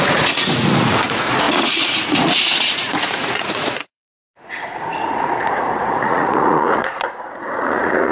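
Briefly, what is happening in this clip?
Skateboard wheels rolling on concrete, with sharp clacks of the board.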